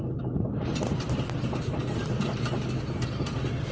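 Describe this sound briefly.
Heritage train carriages rolling past, their wheels clacking over the rail joints in irregular knocks above a steady low hum. Heard from inside a car through the windscreen.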